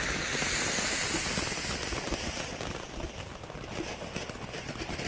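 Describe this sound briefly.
Ground fountain firework burning with a steady rushing hiss of spraying sparks.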